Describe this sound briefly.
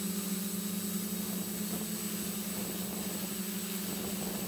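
Quadcopter's electric motors and propellers humming steadily, heard from the drone's own camera.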